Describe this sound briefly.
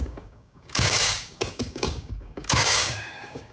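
A run of separate thunks and knocks with quiet gaps between: baseboard trim being set against the wall and fastened with a cordless nailer.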